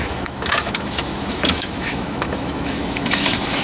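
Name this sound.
footsteps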